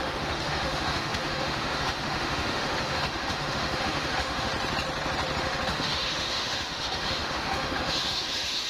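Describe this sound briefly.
Homemade circular-saw rig driven by a single-cylinder diesel engine, ripping a long coconut-palm log lengthwise.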